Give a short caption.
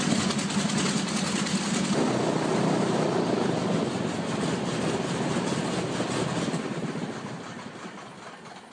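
Radial aircraft engine running on a test stand, a steady rough drone.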